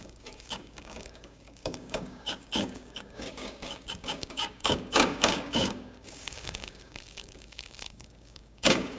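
Irregular clicks and knocks of bolts and metal parts being handled on the snowblower's handlebar frame. Near the end a cordless impact driver runs, driving the nut onto a carriage bolt.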